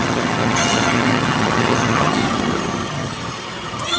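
Young tabby kitten meowing, two short high-pitched meows, one about a second in and one near the end: a kitten's loud call for its missing mother.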